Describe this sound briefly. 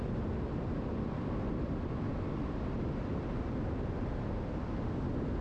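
Car driving along a winding road.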